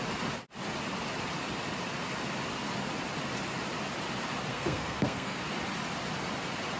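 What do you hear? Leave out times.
A steady hiss throughout.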